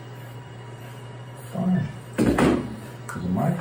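Short murmured voice sounds around a single loud knock about two and a half seconds in: a handheld microchip scanner set down on the exam table.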